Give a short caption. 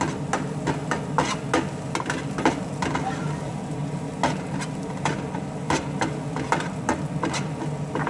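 Minced garlic frying in a metal pan, a slotted metal spatula scraping and tapping against the pan as it is stirred, with frequent sharp clicks over a steady low hum.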